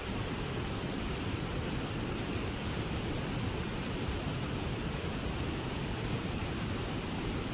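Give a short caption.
Floodwater pouring over a concrete dam spillway and churning through the pool below: a steady, unbroken rushing.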